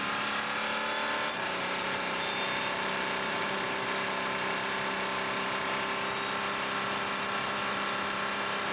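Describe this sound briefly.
Audi R18's V6 turbodiesel hybrid racing engine at full throttle, heard from inside the cockpit.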